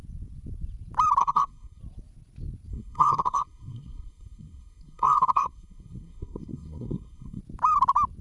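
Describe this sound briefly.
Zebra dove (perkutut) cooing.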